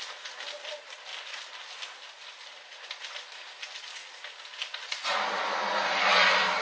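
A burning wooden shed crackling with many sharp snaps and pops. About five seconds in, a handheld fire extinguisher starts discharging with a sudden loud, steady hiss that carries on.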